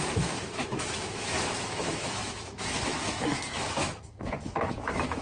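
Paper and fabric rustling: a backpack is handled and its crumpled packing paper pulled out. The rustling is irregular and goes briefly quieter about four seconds in.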